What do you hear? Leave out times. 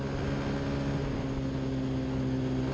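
Motorcycle engine running hard at high, fairly steady revs, its pitch rising and dipping only slightly as the bike holds speed, with wind noise over it.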